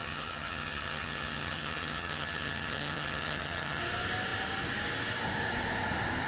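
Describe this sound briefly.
JR West 683-series electric express train pulling away from a station platform. Its electric traction motors whine.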